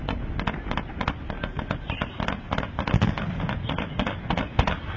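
Fireworks firing: fan-shaped volleys of comet shots launched from low positions, giving a rapid, irregular run of sharp bangs and pops, about five a second, with one louder bang near the end.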